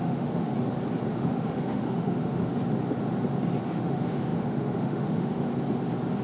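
Steady background hum of room tone, even throughout with no distinct events.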